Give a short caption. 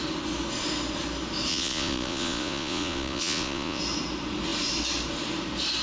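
Playing cards being handled and laid on a cloth mat on a tabletop.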